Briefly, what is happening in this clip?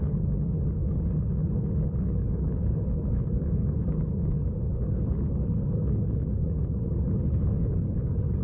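Wind rushing over a bike-mounted GoPro's microphone on a fast road-bike descent: a loud, steady low rumble.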